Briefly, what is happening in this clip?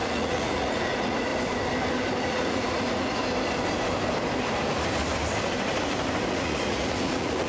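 Double-stack intermodal freight train's well cars rolling past on the rails: a loud, steady rumble of wheels on track.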